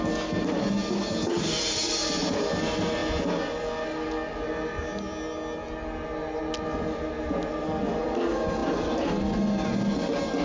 Innstraße, Innsbruck, Österreich - Musikminiaturen vogelweide
vogelweide, waltherpark, st. Nikolaus, mariahilf, innsbruck, stadtpotentiale 2017, bird lab, mapping waltherpark realities, kulturverein vogelweide, veranstaltung 10 musikminaturen von studenten des konz Innsbruck